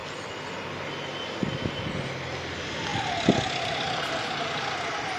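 Street noise with a motor vehicle passing, its engine pitch falling slowly, and a few sharp thumps, the loudest about halfway through.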